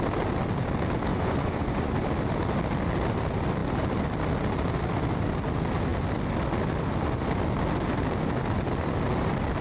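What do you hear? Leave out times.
Helicopter in flight: a steady, unbroken rush of rotor and engine noise mixed with wind on the GoPro's microphone.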